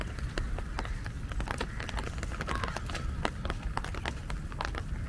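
Raindrops tapping irregularly on an umbrella over a steady low rumble, with a bird calling harshly around the middle.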